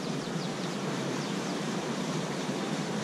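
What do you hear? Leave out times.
Steady outdoor ambience: an even rushing noise with a few faint high bird chirps.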